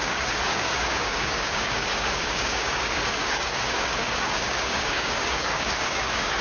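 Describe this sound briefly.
Steady rain falling, drops splashing on a water surface.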